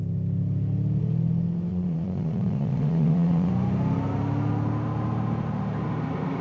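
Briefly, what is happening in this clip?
Artificial electric-car driving sound built from an electric-drill recording, played back while its simulated speed is raised.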